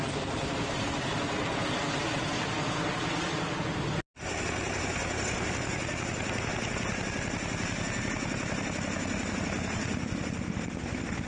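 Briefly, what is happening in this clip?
Boeing Chinook tandem-rotor helicopters running in flight and in a low hover, a continuous heavy rotor and turbine sound.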